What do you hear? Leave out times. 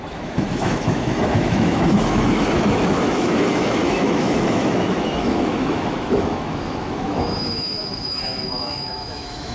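MÁV class 117 (Bzmot) diesel railcar rolling past on the track, with loud, steady wheel-and-rail noise.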